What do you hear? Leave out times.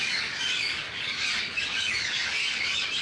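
A flock of wild parrots squawking and screeching without a break, many shrill calls overlapping into one continuous racket.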